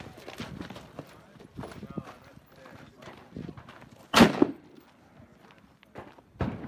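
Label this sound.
rifle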